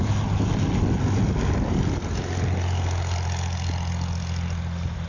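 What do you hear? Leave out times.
Cessna 206 single-engine propeller plane landing.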